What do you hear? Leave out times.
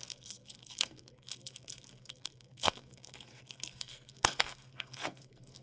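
Foil wrapper of an Upper Deck SP Game Used hockey card pack crinkling and tearing as it is ripped open by hand.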